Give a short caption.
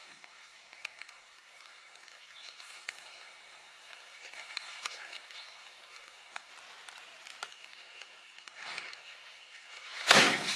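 Burning matchsticks crackle faintly.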